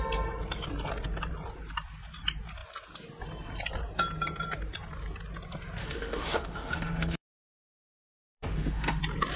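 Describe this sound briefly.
Close-miked eating sounds: biting, chewing and wet mouth noises, with clicks and clinks of a spoon against dishes.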